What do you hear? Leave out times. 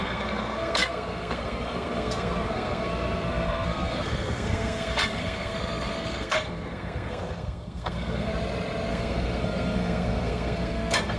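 Caterpillar C5000 forklift engine running steadily while the hydraulics work the paper roll clamp.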